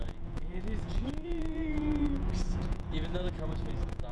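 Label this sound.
bus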